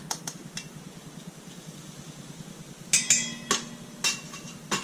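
A measuring spoon clinking against a stainless steel mixing bowl as baking powder is spooned in: a few light taps near the start, then a sharp strike a little past halfway that leaves the bowl briefly ringing, and a few lighter taps after it.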